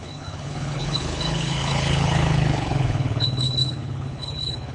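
A motor vehicle passing close by, its engine hum and noise growing louder to a peak about halfway through, then fading away.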